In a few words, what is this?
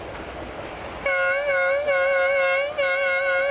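train horn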